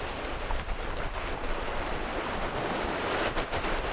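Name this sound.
ocean waves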